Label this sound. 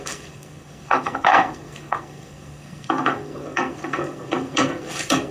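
tool post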